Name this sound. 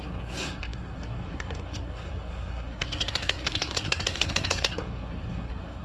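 sauce packet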